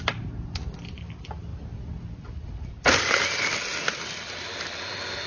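A few sharp clicks and clatters as rocks go into the feed tube of a homemade rock crusher. About two and a half seconds in, the Makita 4.5-inch angle grinder driving the crusher switches on suddenly with a high whine, and the rocks are crushed in a pulse of a couple of seconds.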